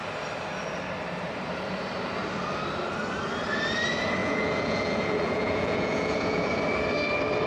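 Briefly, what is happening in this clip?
Gulfstream G650's twin Rolls-Royce BR725 turbofan engines spooling up to takeoff thrust.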